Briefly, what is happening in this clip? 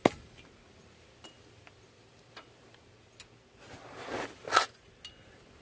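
Hand wrench working on a tight suspension bolt under a truck.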